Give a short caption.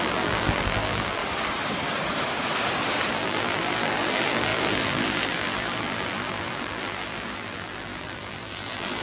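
Sea surf washing onto the beach in slow swells.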